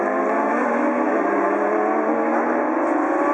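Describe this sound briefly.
Engines of a pack of Porsche 911 GT3 Cup race cars accelerating together.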